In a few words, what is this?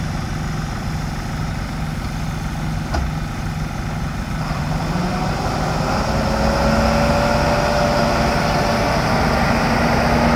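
concrete mixer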